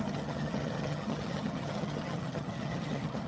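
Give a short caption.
Hard plastic wheels of a battery-powered kids' ride-on motorcycle and a towed plastic wagon rolling over gravel.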